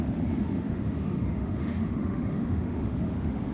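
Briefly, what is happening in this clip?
Steady low rumble of vehicle noise, with no change in level, and a few faint ticks over it.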